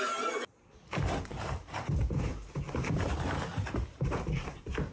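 Soft, irregular low thumps of a dog moving about on a carpeted floor, starting about half a second in, over a faint steady high whine.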